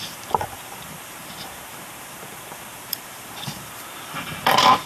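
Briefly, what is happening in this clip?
Small clicks and taps of fly-tying tools and the vise being handled.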